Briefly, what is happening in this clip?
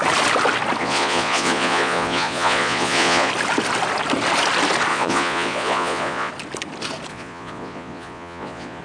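Water splashing and washing against the hull of a Hobie trimaran sailing kayak under way, in uneven surges with many small splashes.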